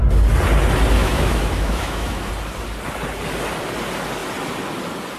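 Sea surf washing on the shore, with wind buffeting the microphone in a low rumble that is heaviest in the first two seconds and then eases.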